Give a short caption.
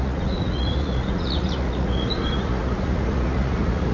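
Outdoor ambience: a steady low rumble of distant city traffic.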